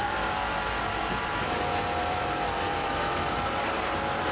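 Steady drone of factory machinery: a constant mechanical hum and hiss with a few held tones.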